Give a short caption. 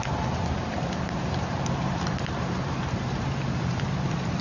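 Wood campfire burning with a steady hiss and scattered sharp crackles and pops from the logs.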